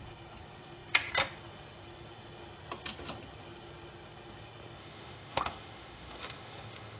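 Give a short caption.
Glass jars with metal lids clinking and knocking against each other and the aluminium pot as they are set in to be boiled: about a dozen sharp, irregular clinks over a steady low hum.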